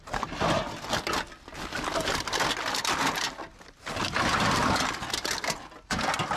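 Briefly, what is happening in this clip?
Empty aluminium drink cans and plastic bottles clattering and crackling as they are scooped by hand out of a woven plastic sack and dropped into a cardboard box, in irregular bursts with short pauses.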